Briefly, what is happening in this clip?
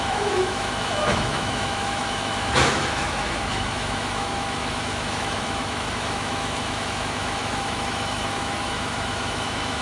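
Garbage truck's diesel engine running steadily while its truck-mounted Hiab crane works, with several sharp knocks.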